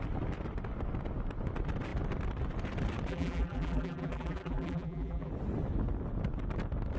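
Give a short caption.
Wind buffeting the microphone of a camera filmed from a moving vehicle, a steady rumble over road and traffic noise.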